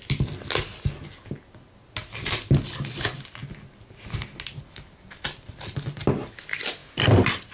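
Inch-and-a-half-wide tape being pulled off its roll and pressed down onto paper over chipboard: irregular ripping and crinkling rasps with small taps from hands on the paper. The louder rips come about three-quarters of the way through and near the end.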